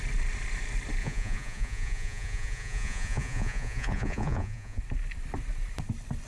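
Motorcycle engine running at low speed as the bike rolls over loose rocks, with repeated knocks and clatter from the wheels and suspension hitting stones, thickest about three to four seconds in.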